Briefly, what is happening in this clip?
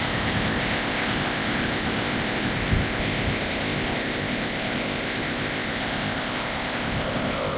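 Waterfall, Giessbach Falls.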